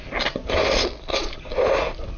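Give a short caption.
Close-up eating sounds: wet slurps of wide glass noodles sucked up from spicy broth, with chewing in between. They come as many short, irregular strokes throughout.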